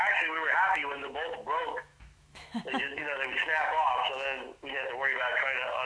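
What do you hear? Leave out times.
Speech only: a man talking over a telephone line, his voice thin and narrow, with brief pauses between phrases.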